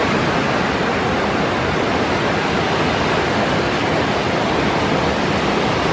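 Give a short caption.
Steady roar of ocean surf breaking on a beach.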